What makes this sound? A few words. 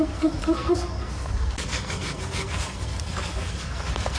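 fur scrubbing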